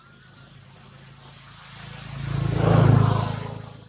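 A motor vehicle passing by: its engine hum and road noise build up, peak about three seconds in, then fade away.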